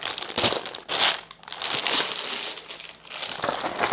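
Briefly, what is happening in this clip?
Clear plastic packaging bags crinkling and rustling in stretches as keyboard accessories are handled and laid out, with a few sharp knocks in between.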